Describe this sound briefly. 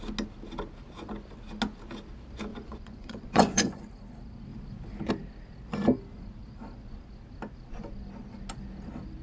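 Screwdriver, rusty screw and cast-iron parts of a mechanical coin bank clicking and clinking as the bank is unscrewed and taken apart by hand. The clicks and knocks come scattered.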